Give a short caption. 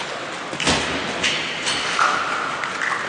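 Ice hockey play in an indoor rink: a steady scrape of skates on the ice, broken by several sharp clacks of sticks and puck.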